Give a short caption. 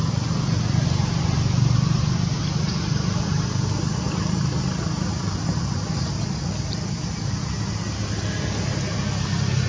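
Low, steady engine drone of a motor vehicle, with a faint high hiss above it.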